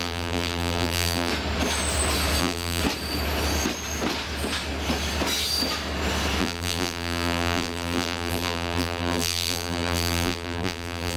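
Passenger train rolling slowly through a station, heard from an open coach window: wheels knocking over rail joints and points, with brief high-pitched wheel squeals.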